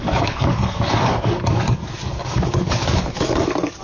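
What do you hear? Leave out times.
Plastic bait packets and clear plastic blister packs being gathered up and put back into a cardboard box.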